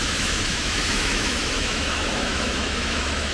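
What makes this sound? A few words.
rain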